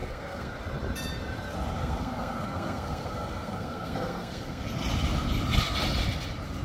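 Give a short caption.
A Geneva tram running along its track.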